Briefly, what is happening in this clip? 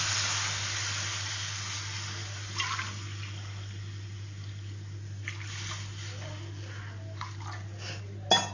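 Water poured from a steel vessel into a hot steel kadai of oil-fried cashews, peanuts and vegetables.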